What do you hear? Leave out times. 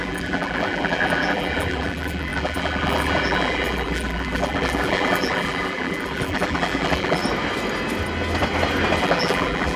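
GO Transit train of bilevel coaches rolling through a level crossing, wheels clacking over the crossing and rail joints, while the crossing warning bells ring steadily.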